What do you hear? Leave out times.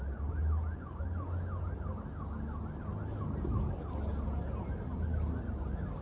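Emergency vehicle siren.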